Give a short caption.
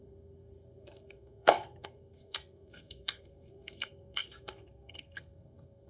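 Hands handling slime and a round plastic compartment container of slime: scattered clicks and crackles from the plastic and the slime, coming in a few short clusters, over a faint steady hum.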